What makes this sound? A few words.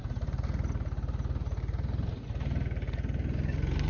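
tractor engine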